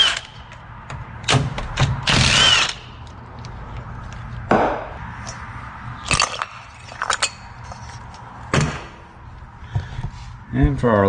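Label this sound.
impact wrench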